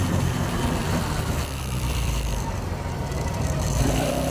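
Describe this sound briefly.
ATV (quad bike) engine running while being ridden, heard from on board. Its pitch climbs repeatedly as the throttle opens.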